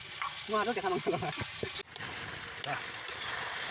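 Duck meat sizzling in a metal pot as a spoon stirs it, with sharp clicks and scrapes of the spoon against the pot.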